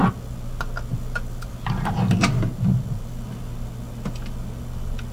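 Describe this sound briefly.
Light clicks and knocks of clarinet parts being handled and fitted together during assembly, scattered and irregular.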